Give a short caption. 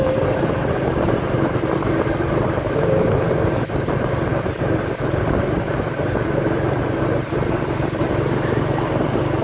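Motorcycle engine running steadily while riding along a road, a steady low engine sound with road noise.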